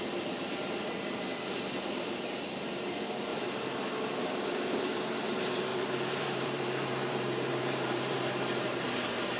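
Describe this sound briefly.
Airbus A320 jet engines whining steadily on the ramp during pushback.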